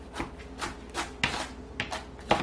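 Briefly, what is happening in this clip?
Chef's knife chopping onion on a plastic cutting board.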